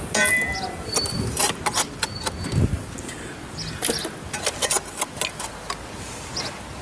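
Metal spade digging into soil: a sharp clang with a brief ring about a third of a second in, then scattered light clinks and scrapes of the blade and loose soil.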